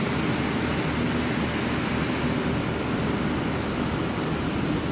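Steady rain falling, an even hiss with no separate drops or other events standing out.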